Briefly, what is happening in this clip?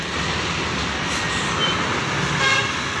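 Tour coach moving slowly past close by, its diesel engine running, with horn toots sounding over it.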